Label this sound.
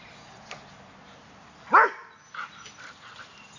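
dog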